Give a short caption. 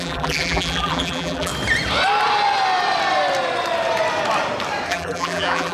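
Fencing bout with footwork on the piste.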